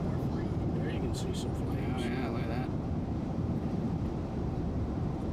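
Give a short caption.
Steady road and wind noise of a car driving at speed, heard from inside the cabin.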